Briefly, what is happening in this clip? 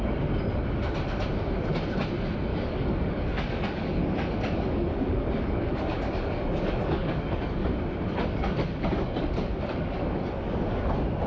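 Bangladesh Railway passenger train running along the line, heard from inside a carriage: a steady rumble of wheels on track with frequent irregular clacks.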